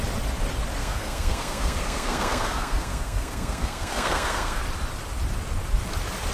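Small waves lapping on a sandy shore, washing in twice a couple of seconds apart, over a steady low rumble.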